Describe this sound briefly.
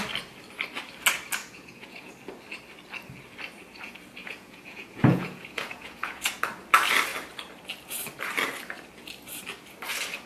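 Close-up eating sounds: a metal fork clicking and scraping in an aluminum foil pan of meat and rice, with chewing between bites.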